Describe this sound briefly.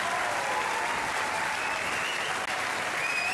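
Concert audience applauding steadily, with scattered shouts and whistles through the clapping.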